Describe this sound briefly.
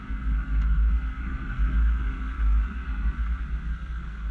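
Steady low rumble of a 2010 Honda CR-V, picked up by a camera on its bonnet: engine and wind noise on the microphone.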